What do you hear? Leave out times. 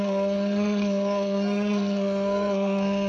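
Small two-stroke gasoline engine of a gas-powered RC car running hard and steady while the car spins doughnuts.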